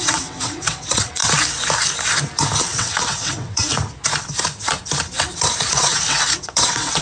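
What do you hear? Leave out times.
A wooden spoon stirring dry semolina in a stainless steel bowl. The grain hisses as it moves, and the spoon clicks and scrapes irregularly against the metal.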